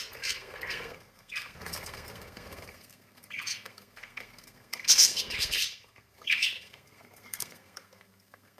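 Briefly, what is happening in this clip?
Budgerigars bathing in a plastic bird bath under a trickle of water: irregular splashing and wing fluttering in the water, with short chirps now and then.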